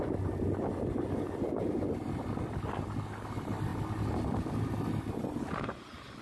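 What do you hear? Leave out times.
Road and wind noise from riding in a moving vehicle: wind buffeting the microphone over a steady low engine hum.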